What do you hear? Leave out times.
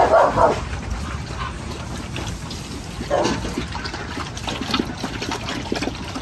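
Several XL bully puppies drinking and eating together from a metal bucket and bowl.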